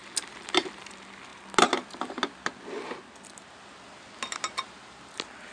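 A glass pot lid being set onto a pan, knocking and ringing briefly about one and a half seconds in, among several lighter clinks and knocks of kitchen utensils and dishes, a cluster of them near five seconds.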